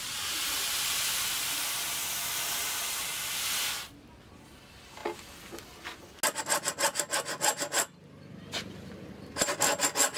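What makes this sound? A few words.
saw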